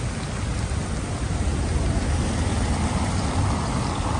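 Traffic on a rain-soaked street: a steady hiss of car tyres on the wet road and rain, over a low traffic rumble.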